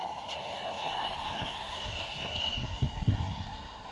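Twin belt-driven brushless motors (Turnigy Aerodrive SK3 4250, 350 kV) of an electric Ripstik whining as the board accelerates, the pitch rising slowly, over a low rumble of the wheels on asphalt. It grows fainter towards the end as the board moves away.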